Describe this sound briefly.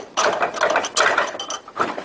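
Bench vise being worked as the metal air motor is set back and clamped in its jaws.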